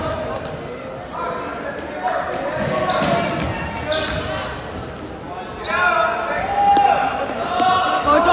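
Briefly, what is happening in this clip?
Indoor basketball game sounds: a basketball bouncing on a hardwood gym floor amid the indistinct voices of spectators and players, all echoing in a large gym.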